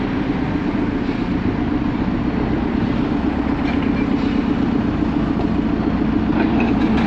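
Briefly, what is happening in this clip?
Diesel engine of a JCB backhoe loader running steadily, with a few brief noisy scrapes as the front bucket works loose gravel and rubble.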